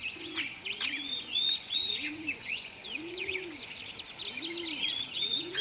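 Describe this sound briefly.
Recorded birdsong.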